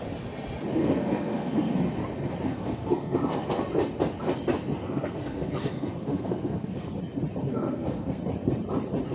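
Moving passenger train heard from one of its LHB coaches: wheels rumbling and clacking over the rails, with a cluster of sharp clacks a few seconds in, and a thin high wheel squeal through the first half.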